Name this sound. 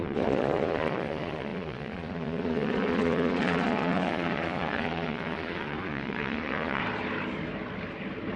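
propeller aircraft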